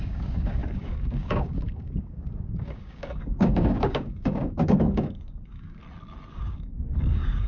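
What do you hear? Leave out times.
Fishing reel working under load with a hooked Spanish mackerel on the line, its gears and ratchet clicking, over a steady rumble of wind on the microphone.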